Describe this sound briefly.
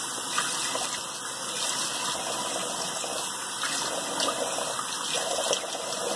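Cold water running from a bathroom tap in a steady rush, with irregular splashes as water is cupped onto the face to rinse after shaving.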